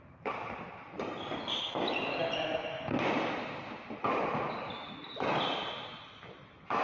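Badminton rally: rackets striking the shuttlecock about once a second, each sharp hit ringing on briefly in a large echoing hall.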